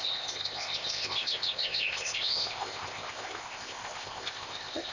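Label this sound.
stream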